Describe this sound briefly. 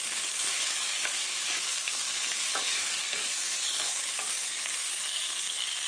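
Julienned ginger and sliced onions sizzling in hot oil in a stainless steel wok, with scattered scrapes and taps of a wooden spatula stirring them against the steel.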